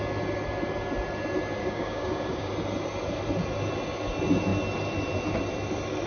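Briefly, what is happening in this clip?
3D printer running mid-print: cooling fans humming steadily under the whine of the stepper motors, several thin tones that come and go as the head moves.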